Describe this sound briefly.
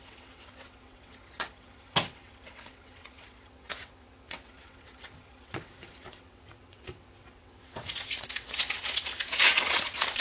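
Foil wrapper of a Panini Contenders hockey card pack being torn open and crinkled.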